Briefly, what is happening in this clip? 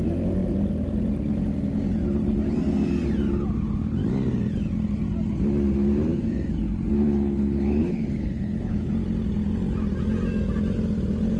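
Several superbike engines idle together, the nearest a BMW S1000RR's inline-four.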